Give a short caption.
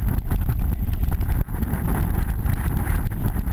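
Wind buffeting the microphone together with water rushing and spraying against the hull of a small racing sailboat moving at speed.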